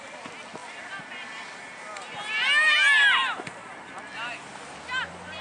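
Several high-pitched voices shouting at once for about a second, a little past the middle, with a couple of shorter calls after it: people at a youth soccer game calling out during play.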